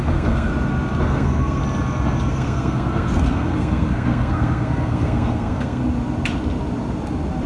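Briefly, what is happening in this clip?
Matsuura Railway MR-600 diesel railcar running, heard from inside the car.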